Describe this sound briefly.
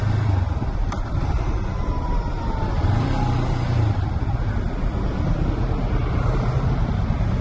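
Motorcycle engine running under way, with steady wind and road noise over it; the engine note shifts in pitch several times.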